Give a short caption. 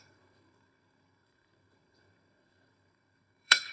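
Metal spoon clinking and scraping against a plate.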